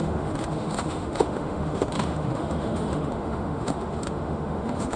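Scattered light clicks and knocks from handling a landing net and fishing gear on rocks while netting a small fish, over a steady low outdoor hush.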